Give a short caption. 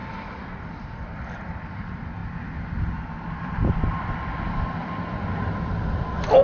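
A steady, distant engine drone with a faint wavering tone.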